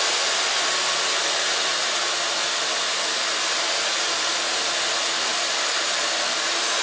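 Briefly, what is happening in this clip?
Electric drill spinning a small wire cup brush against the tin-plate cab of a toy train, scouring off rust: a steady whine with a scratchy hiss.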